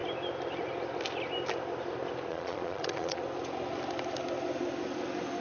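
Pontiac Trans Am's LS1 V8 idling steadily through an SLP Loudmouth exhaust, a deep, even idle with no revving.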